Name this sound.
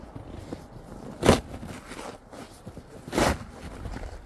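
snow shovel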